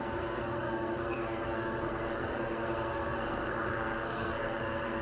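Paramotor engines droning steadily overhead at a distance, an even, unbroken engine hum.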